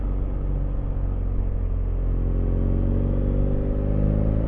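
BMW F800GS motorcycle's parallel-twin engine running steadily while riding, its pitch rising slowly through the second half as it picks up speed.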